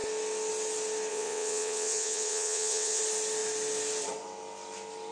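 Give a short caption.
Kärcher 140-bar electric pressure washer running steadily, its motor and pump humming under the hiss of an MTM snow foam lance spraying foam.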